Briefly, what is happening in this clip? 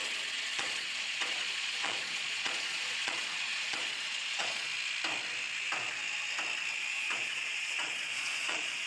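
Electric hammer drill running steadily with a high whine, drilling at the steel canopy frame's wall bracket.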